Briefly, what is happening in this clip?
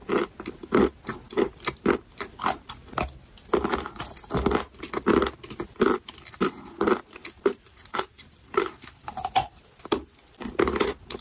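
Close-miked eating of a wet, clay-like paste off a chalk block: sticky chewing and lip-smacking mouth sounds, a rapid, irregular run of wet clicks and crackles.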